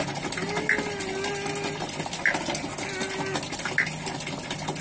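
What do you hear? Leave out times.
Small water wheel made of PVC pipe turning over a tub: water splashing steadily.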